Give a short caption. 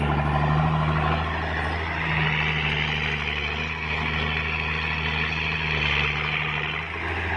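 Komatsu PC200 hydraulic excavator's diesel engine running hard while the machine swings and works its boom, putting out black smoke.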